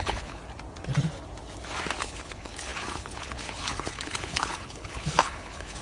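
Footsteps crunching on a snowy path: a run of irregular, faint crunches and scuffs, with a few soft low thuds.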